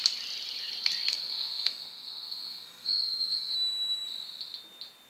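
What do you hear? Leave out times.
Cricket chirping.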